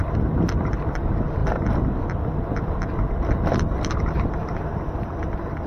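Steady low rumble of wind and road noise while riding an e-bike in the rain, with scattered sharp clicks and ticks throughout.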